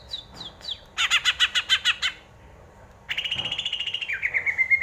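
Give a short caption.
Caged green leafbird (cucak ijo) singing.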